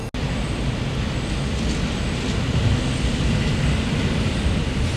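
Steady low rumble of a rail station and yard, with no distinct train passing. The sound drops out for an instant near the start, where the picture cuts.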